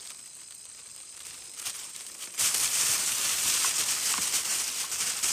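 Rustling and splashing as hands grab through grass and shallow water after a loach. It starts suddenly about two seconds in, after a quieter stretch, and goes on as a steady rough noise.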